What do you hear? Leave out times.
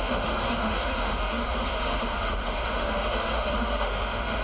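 Dog sled running over a packed, groomed snow trail: a steady, loud rushing noise of the runners sliding on snow, with a strong low rumble.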